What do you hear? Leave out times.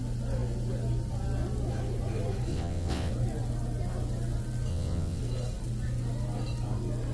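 Food being stirred and mixed with a utensil in a dish, with scattered light clicks of the utensil against the dish over a steady low hum.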